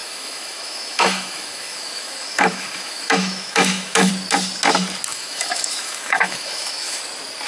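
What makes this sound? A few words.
hand tool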